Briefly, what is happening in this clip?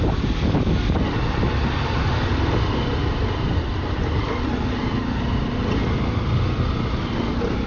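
Motorcycle running along at a steady riding pace.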